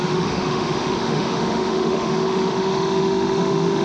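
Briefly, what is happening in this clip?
Aprilia Tuono V4 1100 Factory's V4 engine running through an Akrapovic exhaust while being ridden. The revs climb and fall several times.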